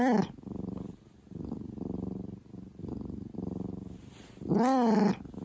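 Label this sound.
cat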